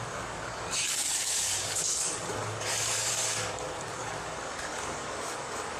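Water from a bathroom sink's two-handle faucet running into the porcelain basin in three short spurts over about three seconds, the first the loudest.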